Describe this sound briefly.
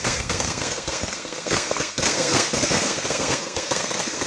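Firecrackers bursting in a rapid, continuous crackle of many small bangs.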